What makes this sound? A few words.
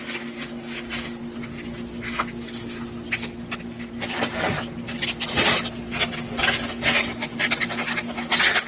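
mask packaging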